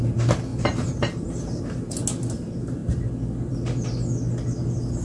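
A few light clicks and taps from a spice container being handled while black pepper is shaken onto chicken, mostly in the first half, over a steady low electrical hum.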